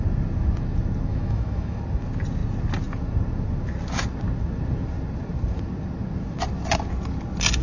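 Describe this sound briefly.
Steady low rumble inside a car's cabin, under short scrapes and clicks of a plastic spoon and hands in takeaway food containers.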